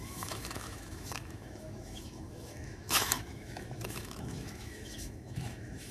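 Dry, soft red dirt crumbling and crunching under a hand as clumps are squeezed and pressed into the pile, with a faint grainy crackle throughout and one louder, brief crunch about halfway through.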